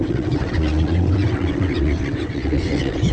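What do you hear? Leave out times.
A large flock of gulls calling constantly, many high-pitched voices overlapping, over a steady low hum.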